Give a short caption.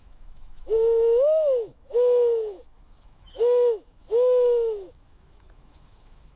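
Dove call made by blowing into cupped hands: four low hoots.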